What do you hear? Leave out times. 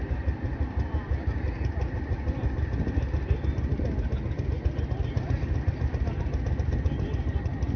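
Vintage tractor engine running steadily while standing still, a fast, even low chugging, with crowd chatter behind it.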